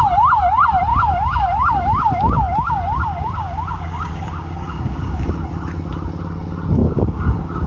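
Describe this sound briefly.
Vehicle siren in a fast yelp.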